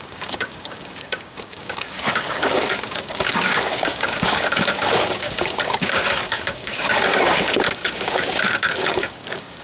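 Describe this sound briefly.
Hands rubbing wet masala paste into whole pearl spot fish in a large aluminium pot.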